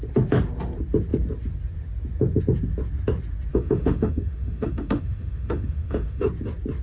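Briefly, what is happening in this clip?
A screwdriver tip scraping and ticking around a drain hole in a metal cabinet floor, clearing it out: a run of quick, irregular scratches and small clicks.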